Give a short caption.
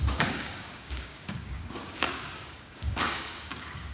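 Squash ball being hit back and forth in a rally.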